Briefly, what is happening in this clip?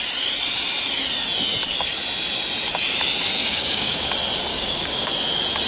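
Small toy quadcopter's motors and propellers whining in flight, the high whine rising and falling in pitch as the motors speed up and slow down.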